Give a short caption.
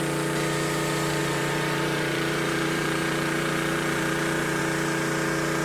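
Small gasoline engine of a pressure washer running steadily.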